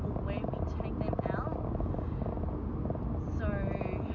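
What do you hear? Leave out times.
A woman talking over the steady engine and road noise of a moving car, heard inside the cabin.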